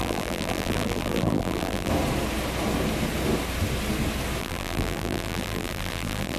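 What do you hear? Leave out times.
Thunder rumbling in several rolls over steady rain.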